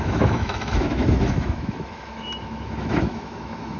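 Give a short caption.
McNeilus rear-loader garbage truck at work: its diesel engine and hydraulics run with a swelling rumble as the packer compacts a heavy load of recycling. Carts bang against the hopper and the tipper, and bottles and cans clatter in throughout.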